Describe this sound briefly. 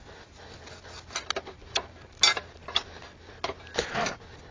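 Hand tools working the bolts of a steel cargo rack on a Yamaha TW200's triple clamps: irregular metal clinks and short scrapes as the bottom bolts are put back in and snugged.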